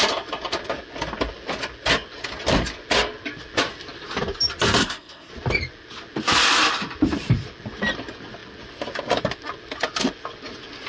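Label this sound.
electric screwdriver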